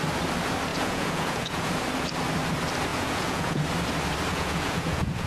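Wind buffeting a camcorder microphone: a steady, loud rush of noise with only brief slight dips.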